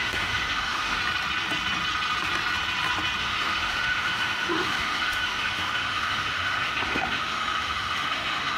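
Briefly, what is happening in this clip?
Vertical slow (masticating) juicer running: its motor and gearbox give a steady whine. Scattered sharp cracks come through as the auger crushes the carrots and celery being fed into the chute.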